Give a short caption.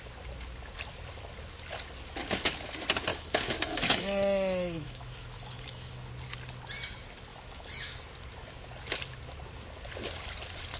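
Water splashing and sloshing with irregular knocks and clatter as a dog wades in shallow pool water and drags a hard plastic toddler ride-on toy out onto stone pavers.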